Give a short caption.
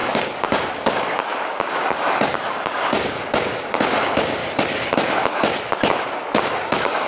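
Comet 'Deep Impact (Wild Cat)' 49-shot firework battery firing its shots in quick succession.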